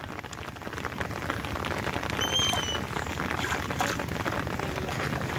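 Steady patter of rain falling on the shallow water of a flooded rice field. A short, faint high whistle comes about two and a half seconds in.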